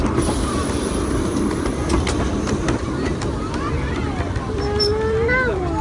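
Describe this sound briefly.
Narrow-gauge railway passenger carriages rolling past close by: a steady rumble with scattered clicks from the wheels on the track.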